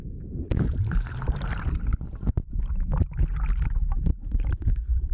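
Pool water splashing and sloshing around a waterproof action camera held at the surface, heard through its housing as a loud, muffled wash with knocks. A brighter splash comes about a second in.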